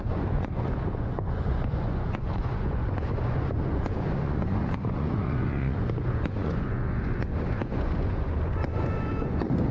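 Firecrackers and fireworks going off all around, many sharp cracks and bangs at irregular intervals, over the steady rumble of a car driving.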